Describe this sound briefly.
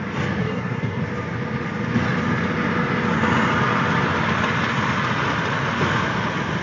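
Steady engine and road noise of a car driving on a highway, heard from inside the cabin, with trucks close ahead in traffic.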